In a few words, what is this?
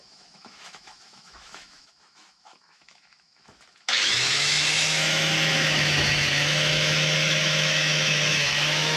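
angle grinder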